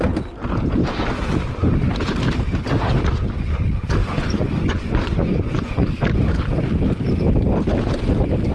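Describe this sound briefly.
Enduro motorcycle being ridden, its engine running under load beneath heavy wind noise on the microphone, with knocks and rattles from the bike over rough ground.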